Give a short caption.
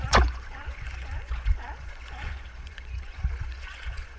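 Sea water sloshing and splashing at the surface, with a constant low buffeting rumble.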